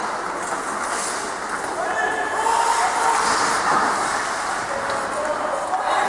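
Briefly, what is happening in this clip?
Indoor ice rink during a hockey game: indistinct voices of players and onlookers echoing in the hall.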